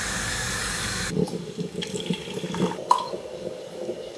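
Stovetop moka pot hissing steadily on a gas burner, then coffee poured from the pot into two ceramic mugs, with a clink a little past halfway. The sound cuts off suddenly near the end.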